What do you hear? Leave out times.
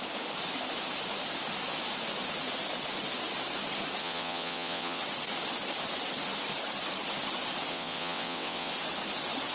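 Stream water flowing, a steady even sound.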